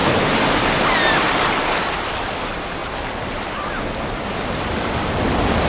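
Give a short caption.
Lake waves washing onto a shore in slow surges.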